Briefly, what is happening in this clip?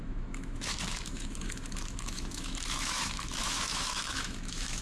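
Clear plastic packaging bag crinkling as it is pulled off the metal parts of a candle warmer lamp.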